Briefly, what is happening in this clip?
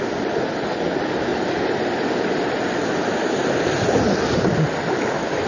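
Steady rush of river whitewater over a shallow rapid, with water splashing around the kayak's bow.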